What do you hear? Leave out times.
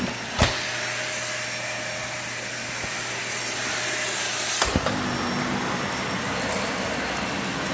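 Dyson vacuum cleaner running steadily with its brush bar on, picking up dirt.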